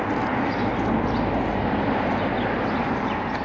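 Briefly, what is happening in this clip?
Outdoor street noise.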